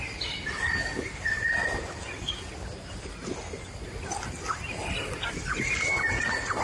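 Young macaques giving short high squeaks, a few about half a second in and more near the end, over light rustling of leaves and bamboo as they climb.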